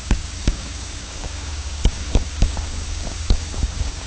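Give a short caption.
A steady low hum with about fifteen sharp clicks or taps at irregular spacing, some in quick pairs and threes.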